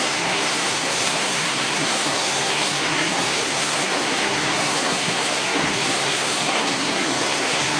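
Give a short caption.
Container freight train passing close by behind an electric locomotive.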